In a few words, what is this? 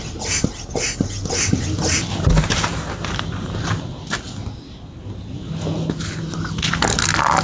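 bicycle pump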